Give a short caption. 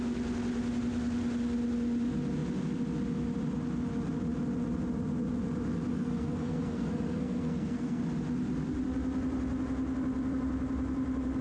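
Gyroplane in flight, its engine running loud and steady. The engine note drops slightly and comes back up a few times.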